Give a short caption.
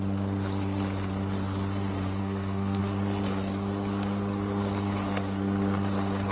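Stihl RMA 235 battery lawn mower's electric motor and blade running with a steady hum while cutting grass.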